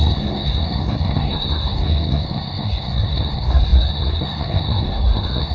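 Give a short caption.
A steady, high-pitched chorus of insects trilling at dusk.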